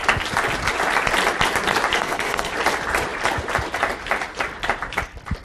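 Audience applauding, a dense patter of many hands clapping that thins out and dies away near the end.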